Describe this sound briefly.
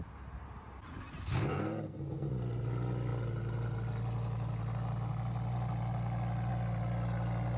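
Lamborghini Huracán STO's naturally aspirated V10 running.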